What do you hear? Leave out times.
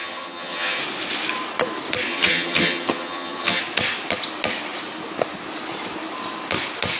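A whole coconut being struck again and again with a knife to crack its shell open.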